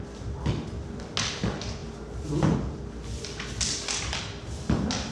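Swords and daggers clashing in a fencing bout, mixed with footfalls on a hard floor: a handful of separate sharp clacks and thuds, the loudest a little past the middle.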